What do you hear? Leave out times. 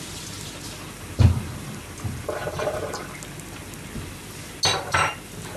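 Water running and splashing in a kitchen sink in spells.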